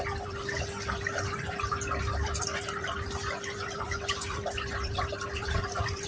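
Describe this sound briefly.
Water trickling and dripping down a small tiered decorative rock fountain, over a steady hum.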